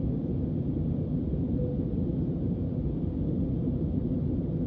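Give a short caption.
Steady cabin noise inside a Lufthansa Airbus A320neo in flight after takeoff: the constant deep rumble of its Pratt & Whitney geared turbofan engines and airflow past the fuselage, heard from a seat over the wing, with a faint steady hum.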